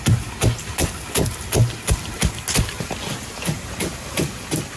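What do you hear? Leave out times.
Wooden pestle pounding walnut kernels in a wooden mortar.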